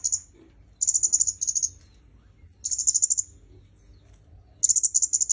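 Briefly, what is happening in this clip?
Kemade kepala merah, a small red-headed flowerpecker, calling over and over.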